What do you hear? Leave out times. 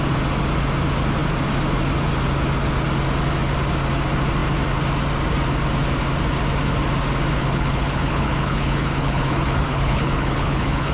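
Helicopter in flight: a loud, steady drone with a strong low hum under a wide, even hiss, unchanging throughout.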